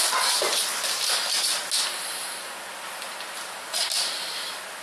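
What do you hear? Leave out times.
Two dogs, a Rottweiler and a Staffordshire Bull Terrier, play-wrestling.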